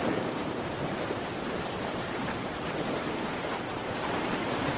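Sea surf washing and breaking against a rocky shoreline in a steady, continuous wash.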